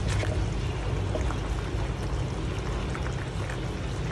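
Thick dark beef curry simmering in a metal wok as a metal spatula stirs it: a steady wet, liquid sound with a few light scrapes.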